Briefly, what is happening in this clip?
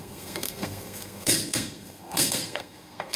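A torque wrench and socket tightening lug nuts to 98 foot-pounds.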